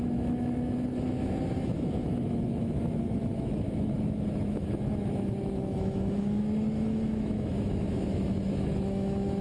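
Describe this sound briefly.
Kawasaki Z750 inline-four engine running under way at steady mid revs.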